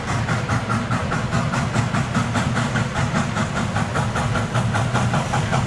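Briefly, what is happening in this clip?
A train running on rails.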